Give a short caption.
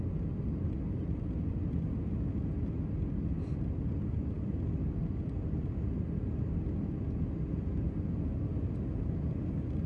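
Airbus A319 cabin noise heard from a window seat over the wing on final approach: the engines and the airflow past the fuselage make a steady, even low rush that holds the same level throughout.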